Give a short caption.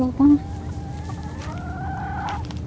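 Backyard chickens calling.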